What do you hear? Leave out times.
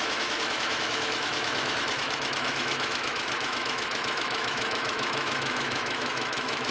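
1957 Lister FR2 two-cylinder, water-cooled diesel engine, 1.6 litre, running steadily with its generator head.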